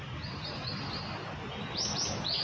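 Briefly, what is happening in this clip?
A small bird chirping in quick runs of short, high, rising notes, in two bouts, over steady low outdoor background noise.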